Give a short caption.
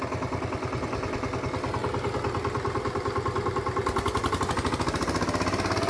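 Power tiller engine running steadily.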